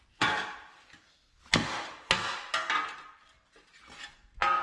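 Hammer blows on a damaged salt spreader, about six irregular strikes, the last two ringing, as a pulled-in section is worked back into shape.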